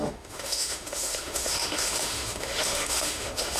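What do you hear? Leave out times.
Wire balloon whisk beating chocolate cake batter in a stainless steel saucepan, its wires scraping and clicking against the pan in fast strokes.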